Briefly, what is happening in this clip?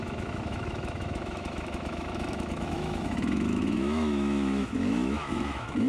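Dirt bike engine idling steadily.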